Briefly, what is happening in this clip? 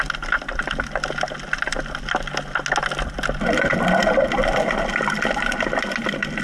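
Underwater sound as heard by a camera submerged while snorkeling: a dense, irregular crackle of sharp clicks over a steady hum of a few tones.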